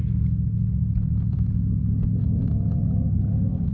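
Steady low rumble of a boat motor running, with scattered light clicks over it.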